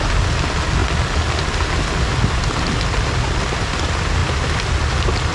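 Steady rain falling: an even hiss with a few scattered drop ticks.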